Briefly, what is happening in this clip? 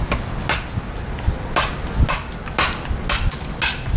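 Blade chopping into a wooden pole.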